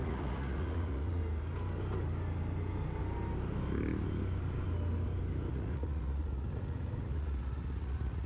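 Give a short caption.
Quad bike (ATV) engine running as it is ridden, its note shifting up and down with the throttle.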